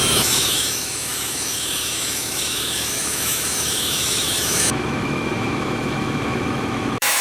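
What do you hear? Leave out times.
Electric bench grinder running while a steel straight-razor blade is ground against its spinning wheel: a steady motor hum under the rasp of steel on the wheel. The sound changes abruptly a few times where takes are cut together.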